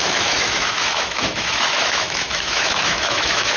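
Gift wrapping crinkling and rustling as it is unwrapped by hand, with a few sharper crackles, one standing out nearly one and a half seconds in.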